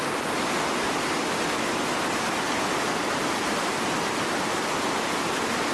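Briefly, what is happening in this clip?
Whitewater rapids and a small falls rushing in a steady, loud, unbroken roar of churning water.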